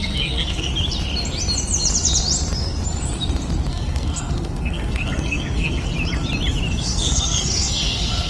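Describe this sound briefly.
Small songbirds singing over a steady low background rumble.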